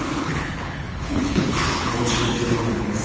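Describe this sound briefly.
Exercisers breathing hard in puffs while holding a plank and pulling a knee to the chest.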